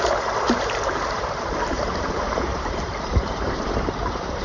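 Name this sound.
river water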